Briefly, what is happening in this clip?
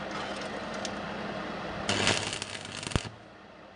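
Metal rattling and clanking in short, irregular bursts from the steel roller chain and sprocket drive of a homemade drill stand being worked by hand.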